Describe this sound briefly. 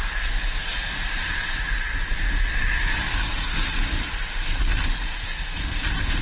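Wind buffeting an action camera's microphone: a steady low rumble with a hiss of wind over open water.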